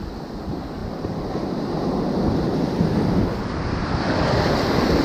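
Surf washing up a beach, swelling and easing, with wind buffeting the microphone.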